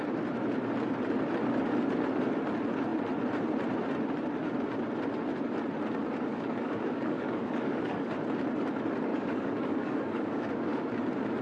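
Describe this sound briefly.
A group of drums and large brass hand cymbals played together in a dense, continuous welcoming beat, steady throughout.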